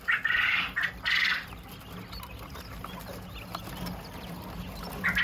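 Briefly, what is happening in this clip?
Flock of caged Japanese quail calling: short, high-pitched calls repeating at irregular intervals, often in quick groups of two or three, over a faint steady low hum.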